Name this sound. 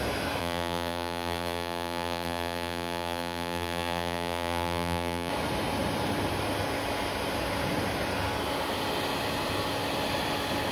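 hair dryer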